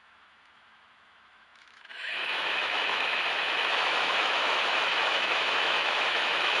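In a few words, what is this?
RC plane propeller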